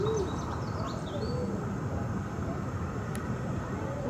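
Outdoor bird calls: a few short, low hooting notes, with a run of quick high chirps from another bird in the first second and a half, over a steady background hiss.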